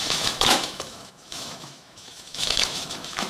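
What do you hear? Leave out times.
A padded bag being torn open and crumpled by hand.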